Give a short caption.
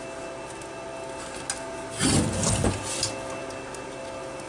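Handling noise from a sheet-metal car DVD player chassis and its wiring being shifted on a workbench.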